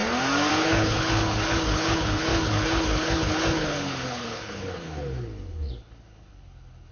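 BMW E36 engine revved hard from idle, held high for about four seconds with a slight waver, then let fall back to idle, heard from behind the car at the exhaust. This is the car on its untuned ECU.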